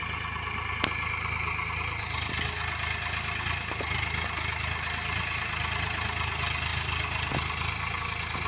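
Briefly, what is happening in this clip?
Farmtrac 45 tractor's three-cylinder diesel engine running steadily as it pulls a potato digger through the field, growing louder as the tractor comes closer.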